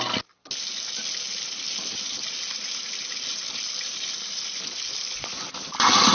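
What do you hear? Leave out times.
Water from a kitchen tap running into a saucepan holding eggs and into a stainless steel sink.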